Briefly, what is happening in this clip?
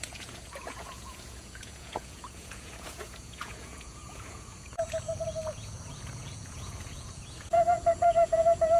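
Outdoor ambience with a few faint high chirps and clicks.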